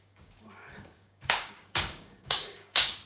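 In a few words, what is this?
breathing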